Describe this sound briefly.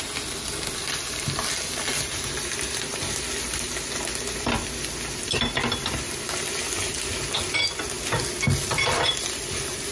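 Spinach and garlic frying in olive oil in a nonstick pan, sizzling steadily. A wooden spoon stirs and scrapes through it, with frequent knocks of the spoon against the pan.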